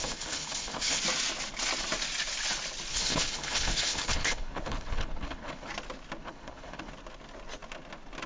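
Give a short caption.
Small knocks, clicks and crinkling of things being handled in a camper van's kitchen.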